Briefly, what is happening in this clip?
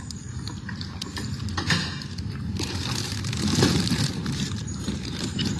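A person chewing food close to the microphone, with irregular small mouth clicks and smacks.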